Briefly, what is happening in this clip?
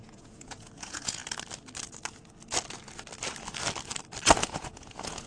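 Foil wrapper of a trading card pack being torn open and crinkled. A few faint rustles come first.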